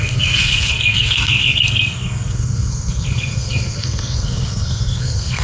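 A high, rapidly pulsed trilling call lasting about two seconds, followed by fainter high chirps, over a steady low rumble.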